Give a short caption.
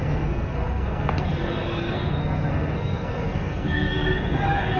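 A large iron wok being stirred and tossed, with a few sharp knocks of the metal ladle against the pan. Under it runs a steady low hum and background chatter.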